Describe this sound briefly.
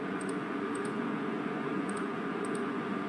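Steady machine hum and whir with a constant tone, with faint light clicks scattered through.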